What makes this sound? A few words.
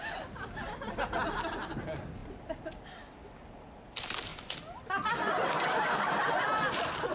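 audience laughter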